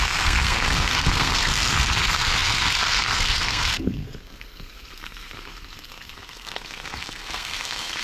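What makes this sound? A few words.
frying fish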